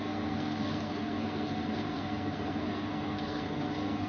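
Steady low machine hum with a constant pitch, even throughout.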